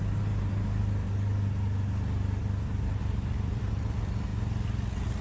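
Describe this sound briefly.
Three-wheeler (auto-rickshaw) engine running steadily while riding in it.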